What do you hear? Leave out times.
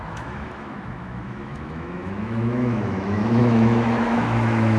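A McLaren sports car's twin-turbo V8 accelerating past through the gears.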